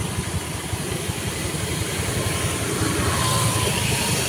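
Motorbike engine running as it passes on the street close by, getting louder about three seconds in.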